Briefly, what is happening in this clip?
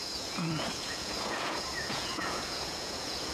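A woman crying quietly.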